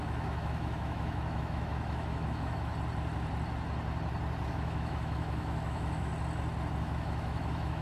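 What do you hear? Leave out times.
Diesel engine of a JR Shikoku 1000 series railcar idling steadily while the car stands at a platform.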